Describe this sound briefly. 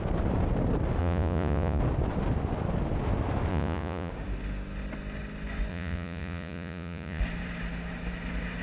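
Heavy wind buffeting on the microphone of a camera mounted on a moving BMW motorcycle.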